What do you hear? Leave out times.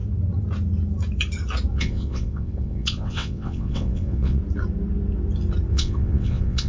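Close-miked chewing and mouth sounds of a person eating, with light clicks of wooden chopsticks and spoon against a glass bowl of pumpkin porridge.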